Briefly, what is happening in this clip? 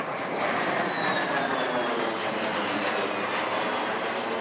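F-16 fighter jet's engine passing overhead: the noise builds up.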